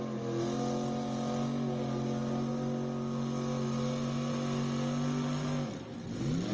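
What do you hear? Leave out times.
Chevy mega truck's engine revving hard while driving through a mud pit.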